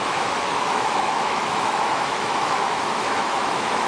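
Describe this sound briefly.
MTR K-Train running at speed through a tunnel, heard inside the car by the doors.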